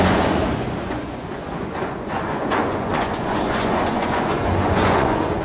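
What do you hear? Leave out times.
Sawmill log-handling conveyors and steel machinery running with a continuous clatter, broken by repeated knocks of logs against steel.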